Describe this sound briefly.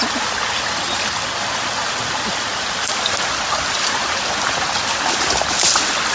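River water flowing and rippling steadily past the bank, with a few brief clicks and knocks along the way.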